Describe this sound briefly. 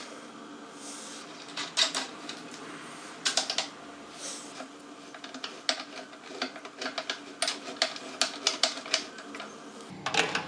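Irregular clicks and light metallic taps of tools and parts being handled at a workbench.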